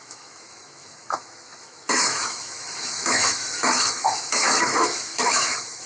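A metal spatula scraping and stirring pumpkin pieces around a steel kadhai, starting about two seconds in with a run of loud, sudden strokes over a frying sizzle. Before that there are only a couple of faint taps.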